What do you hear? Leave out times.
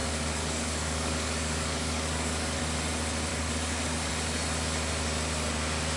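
Large sawmill log bandsaw running steadily, an even low mechanical hum that holds without change.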